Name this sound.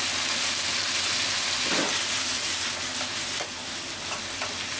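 frying pan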